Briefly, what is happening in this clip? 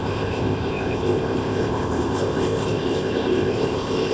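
Passenger coaches rolling past close by, with a steady rumble and clatter of wheels on the rails.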